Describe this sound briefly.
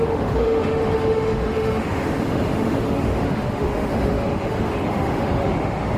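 Motorbike riding at a steady cruising speed: engine running under a constant rush of wind and road noise.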